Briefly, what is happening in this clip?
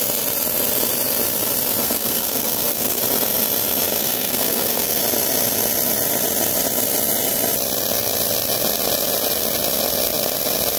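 MIG welding arc running on steel with ER70S-6 mild steel wire, a steady hiss that shifts slightly in tone a few times, as weld is built up on a damaged auger drive shaft.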